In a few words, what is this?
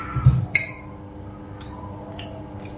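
utensils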